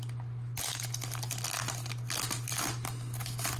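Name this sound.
card pack wrapper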